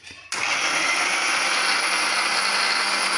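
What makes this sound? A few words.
mixer grinder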